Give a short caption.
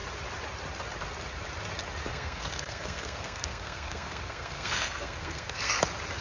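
Light rain falling steadily, with a few soft taps and knocks from handling.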